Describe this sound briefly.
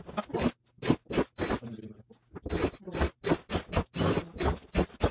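Cordless drill boring holes through the plastic rim of a Pelican Trek 60 sled.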